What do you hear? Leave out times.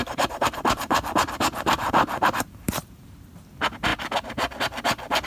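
A pink plastic scratcher tool rasping the scratch-off coating from a paper lottery ticket in quick back-and-forth strokes. It goes in three runs.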